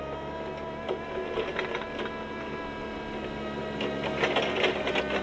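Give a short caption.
Jungheinrich TFG 320s LPG forklift's engine running and rising in pitch as the truck drives up over block paving, with rattling in between. After a brief break, the engine runs at steady raised revs to drive the hydraulics extending the triplex mast.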